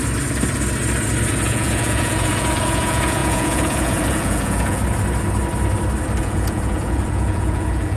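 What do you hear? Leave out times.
2019 Peterbilt 389's 430 hp Paccar MX-13 inline-six diesel idling steadily with an even low rumble.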